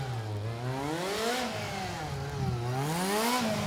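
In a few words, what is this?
motorcycle engine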